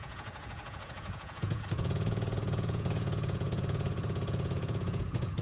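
Classic motorcycle engine running quietly at first, then louder and steady from about one and a half seconds in, dropping back about a second before the end.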